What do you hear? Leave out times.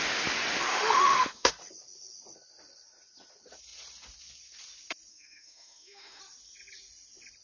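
Goats bleating.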